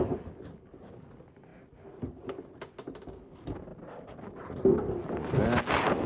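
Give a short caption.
Scattered knocks, thunks and rustling of hands working on plastic sink drain pipes and fittings in a cabinet.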